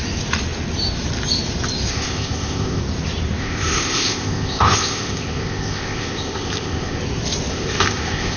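Hard-packed brown sand crumbling and dropping into a tub of muddy water: faint scattered patters and small splashes, with one sharp splash about four and a half seconds in as the loudest sound.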